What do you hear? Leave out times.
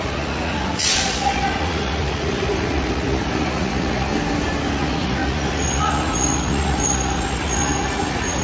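Steady street traffic rumble with people talking nearby.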